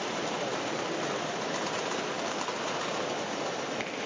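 1:8-scale RC model tractor and Bergmann spreader driving over gravel: a steady mechanical rattling with the crunch of the gravel.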